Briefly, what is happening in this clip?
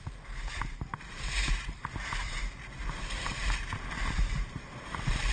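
Skis sliding and scraping over packed snow at speed, with wind buffeting the microphone as a low, uneven rumble.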